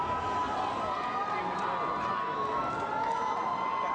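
A large crowd cheering and screaming steadily, with many high voices held at once over a general hubbub.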